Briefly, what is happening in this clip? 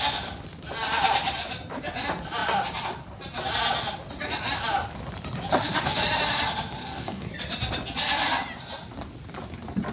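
Nigerian Dwarf goat kids, from a few days to two weeks old, bleating over and over.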